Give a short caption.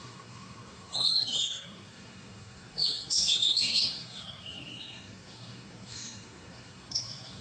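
Oriental magpie-robin singing.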